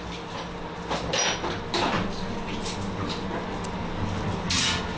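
Scattered clicks and knocks from gloved hands and a surgical clamp handling an anaesthetised dog's foreleg during surgical prep, over a steady hum; the loudest knock comes near the end.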